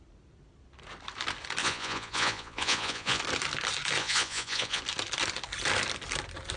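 Crinkly bag of Calbee seaweed-and-salt potato chips rustling and crackling as it is handled and pulled open, starting about half a second in.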